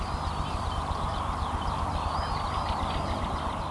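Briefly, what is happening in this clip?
Several small birds singing, with many overlapping warbled phrases.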